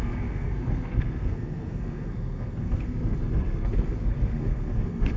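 Steady low rumble of tyre, road and engine noise heard inside the cabin of a car driving along a road, with a couple of faint clicks about five seconds in.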